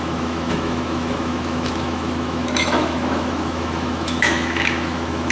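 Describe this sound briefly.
Metal tongs and a small bowl knocking and clinking on the chilled steel plate of a rolled ice cream machine.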